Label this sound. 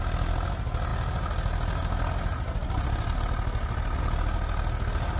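tractor engine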